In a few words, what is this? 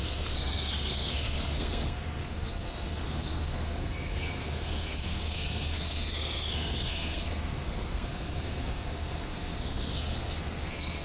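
bird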